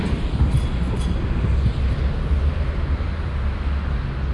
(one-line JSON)
{"title": "cologne, ubierring, ampel + strassenbahn - koeln, sued, ubierring, strassenbahnen", "description": "zwei strassenbahnen, morgens\nsoundmap nrw:", "latitude": "50.92", "longitude": "6.97", "altitude": "52", "timezone": "GMT+1"}